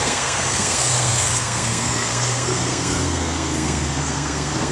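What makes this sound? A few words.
traffic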